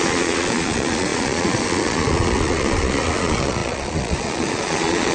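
Small Gulf of Mexico surf breaking and washing up a sandy beach in a steady rush, with wind rumbling on the microphone.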